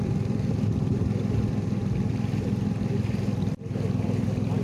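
A small boat's engine running steadily under way. It breaks off for an instant a little before four seconds in, then carries on unchanged.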